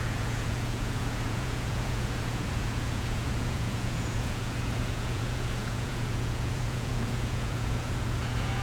Soundscapes > Nature
BIRDTrop-Zh6 Three macaws communicating with each other, birds, people, walla, distant traffic, cicadas, INPA, park, near indigenous souvenir store FILI URPRU
Pássaros. Três araras se comunicando, pássaros, pessoas passando, vozerio, trânsito distante, cigarras, INPA (Instituto Nacional de Pesquisa da Amazônia), próximo à loja de itens indígenas. Gravado no INPA, Manaus, Amazonas, Amazônia, Brasil. Gravação parte da Sonoteca Uirapuru. Em stereo, gravado com Zoom H6. // Sonoteca Uirapuru Ao utilizar o arquivo, fazer referência à Sonoteca Uirapuru Autora: Beatriz Filizola Ano: 2025 Apoio: UFF, CNPq. -- Birds. Three macaws communicating with each other, birds, people pass by, walla, distant traffic, cicadas, INPA, park, near indigenous souvenir store. Recorded at INPA, Manaus, Amazonas, Amazônia, Brazil. This recording is part of Sonoteca Uirapuru. Stereo, recorded with the Zoom H6. // Sonoteca Uirapuru When using this file, make sure to reference Sonoteca Uirapuru Author: Beatriz Filizola Year: 2025 This project is supported by UFF and CNPq.
amazonia, nature, macaws, park, amazon, ambience, birds, forest, field-recording, araras